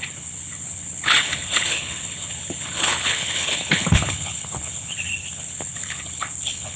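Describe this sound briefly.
Steady high drone of insects, with scattered sharp knocks and thuds from harvesting oil palm fruit with a long-poled cutting blade.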